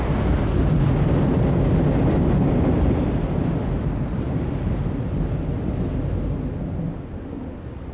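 Outdoor street noise picked up by a phone's microphone, with a car driving up. The sound swells about one to three seconds in and then fades.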